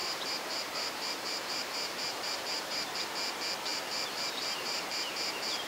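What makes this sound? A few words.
cricket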